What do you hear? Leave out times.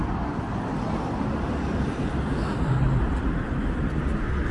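City street ambience: a steady hum of road traffic.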